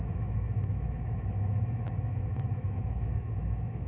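Ribbon blender running, its stainless steel ribbon agitator turning on the shaft in the trough: a steady low hum, with two faint ticks in the middle.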